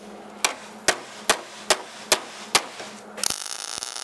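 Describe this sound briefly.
An angle grinder cutting a steel patch plate.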